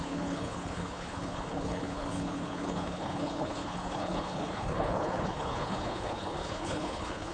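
A distant engine drones steadily under outdoor background noise, with a few faint held pitches.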